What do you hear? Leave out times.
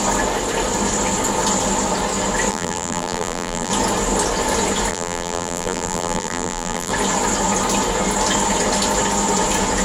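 Goldfish aquarium water running and splashing steadily, as from the tank's circulating water, with a steady hum underneath.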